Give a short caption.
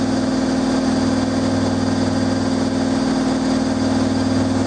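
Hoover Logic washing machine spinning, its motor and drum giving a steady whirring hum.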